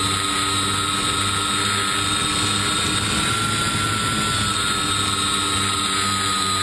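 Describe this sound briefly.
Motor and propeller of a foam-board RC cargo plane in flight, heard from a camera in its cockpit.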